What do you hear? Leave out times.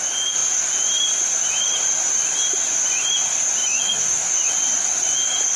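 Insect chorus.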